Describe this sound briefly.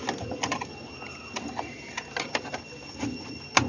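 Scattered clicks, clacks and rattles of the plastic control console and the sheet-metal display PCB cover of an LG top-load washing machine being handled and shifted.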